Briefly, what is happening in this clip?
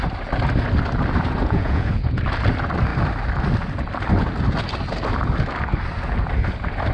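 Mountain bike descending a loose dirt trail: knobby tyres crunching over soil, stones and dry leaves, with the bike rattling over bumps and wind buffeting the microphone.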